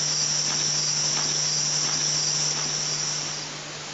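Steady high-pitched drone of insects chirring, over a steady low hum. It fades down in the last second or so.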